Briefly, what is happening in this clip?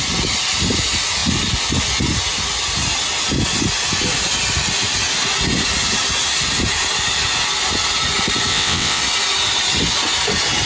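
Steam locomotive standing and hissing steam.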